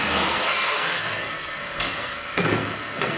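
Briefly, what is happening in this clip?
Table saw cutting plywood panels.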